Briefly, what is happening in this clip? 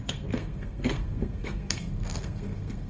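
Chewing and crunching of small deep-fried, flour-coated blue swimmer crabs eaten shell and all, the hard shells cracking between the teeth in short, irregular crunches.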